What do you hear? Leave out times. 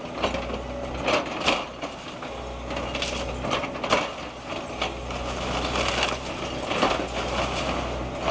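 Link-Belt hydraulic excavator demolishing a brick house: its diesel engine runs steadily underneath while wood framing cracks and splinters and brick and debris crash and clatter down in repeated, irregular impacts.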